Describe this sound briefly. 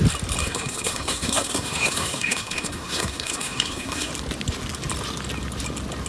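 Small child's bicycle with training wheels rolling over asphalt, heard faintly as scattered light clicks and rattles over a low steady hum.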